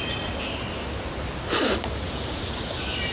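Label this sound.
woodland ambience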